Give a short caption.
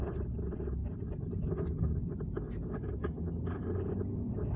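Low, steady rumble of a Hyundai car heard from inside the cabin while driving.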